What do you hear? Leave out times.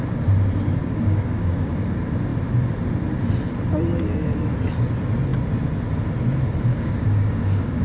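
Steady low hum of a car idling in place, heard from inside its cabin.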